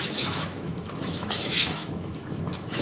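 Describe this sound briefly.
Wire whisk beating thick chocolate cake batter by hand in a saucepan.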